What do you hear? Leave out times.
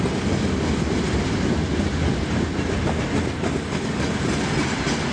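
Freight train wagons (hoppers and flat cars loaded with steel coils) rolling past close by: a steady rumble and clatter of steel wheels on rail.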